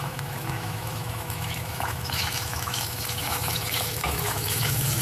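Chicken pieces frying in oil in a steel pot over a low flame while yogurt is poured in from a bowl and scraped out with a spoon, with a couple of light clicks from the spoon.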